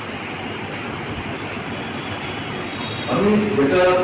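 Steady rushing background noise with no rhythm or pitch in a pause between speech. A man's voice through a microphone returns near the end.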